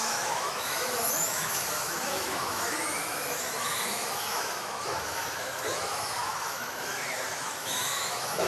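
Several electric RC offroad race cars running laps, their motors whining and overlapping, the pitch repeatedly rising and falling as they accelerate and brake.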